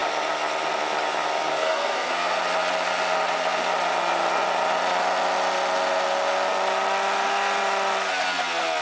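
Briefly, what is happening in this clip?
Yamaha 9.9 hp outboard motor running with its propeller churning water in a test tank. The engine holds a steady speed for about half the time.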